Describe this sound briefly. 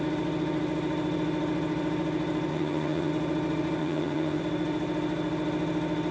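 Electric sewing machine running at a steady speed through a long seam.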